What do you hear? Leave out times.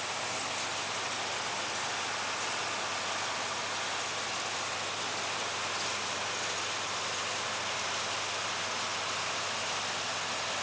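Combine harvester running while cutting grain.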